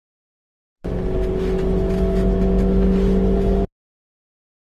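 Steady vehicle engine drone with a few even hum tones, lasting about three seconds and starting and stopping abruptly between silent gaps.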